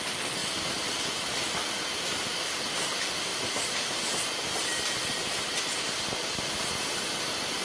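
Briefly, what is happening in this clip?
Steady running noise of train wheels on rails, heard from the open door of a moving suburban local with a train of passenger coaches running alongside.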